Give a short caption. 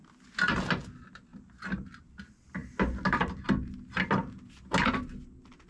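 Irregular metal clanks and knocks as new drum-brake shoes are handled and fitted onto a truck's axle-end brake assembly.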